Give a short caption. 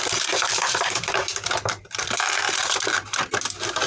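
Plastic blister packaging and cardboard of an action figure crinkling and crackling as hands work it open.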